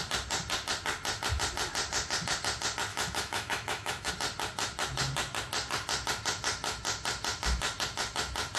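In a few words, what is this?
tapping on glass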